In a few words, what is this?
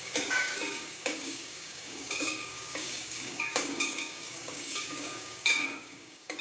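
frying food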